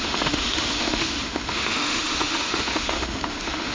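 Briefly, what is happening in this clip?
A venison loin and garlic slices sizzling steadily in hot fat in an iron frying pan.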